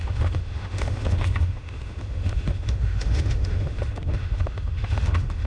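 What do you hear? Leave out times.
Moving fast along a dirt trail behind a dog team: a rapid, uneven clatter of footfalls and knocks over a steady low rumble of wind on the microphone.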